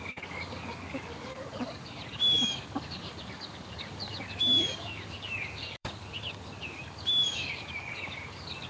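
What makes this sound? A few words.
birds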